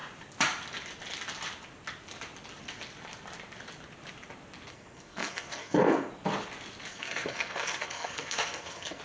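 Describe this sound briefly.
Handling noises as an oil pan is seated on its rubber gasket on the engine and its hardware gathered: scattered clicks, rustles and light knocks.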